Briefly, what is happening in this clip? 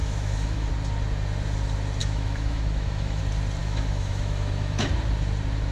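Cat 304 mini excavator's diesel engine running steadily.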